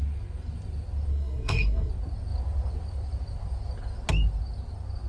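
Two sharp clicks about two and a half seconds apart, each with a brief high beep: the remote switch of a Cen-Tech power inverter being toggled, and the inverter beeping in answer.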